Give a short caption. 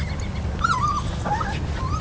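A dog whining in many short, high, squeaky whimpers, faint, over a steady low rumble.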